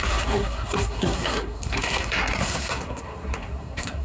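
Cardboard box handled and a chocolate Easter egg's foil wrapper crinkling and tearing as the egg is lifted out and unwrapped, with two sharper clicks about a second in.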